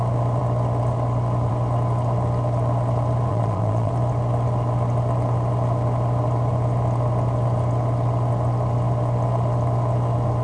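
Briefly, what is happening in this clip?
Aquarium filter running: a steady low hum with a constant wash of pouring, bubbling water.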